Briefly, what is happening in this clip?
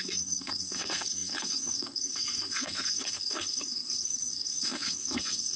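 Kitchen knife slicing tomatoes on a plastic cutting board: irregular sharp taps as the blade hits the board, a few louder knocks among them.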